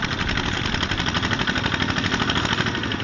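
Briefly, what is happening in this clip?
Single-cylinder diesel engine of a two-wheel walking tractor running steadily under load, hauling a loaded trailer, with fast, even firing pulses.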